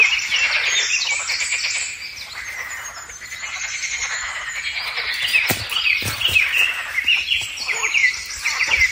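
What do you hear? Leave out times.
A faint, dense chorus of many overlapping short chirping calls from small animals.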